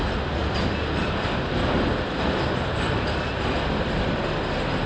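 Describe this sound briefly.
1925 Märklin tinplate O-gauge toy trains running on tinplate track: a steady clattering rattle of wheels and wagons on the rails.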